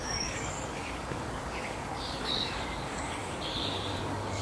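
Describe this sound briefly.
Outdoor ambience.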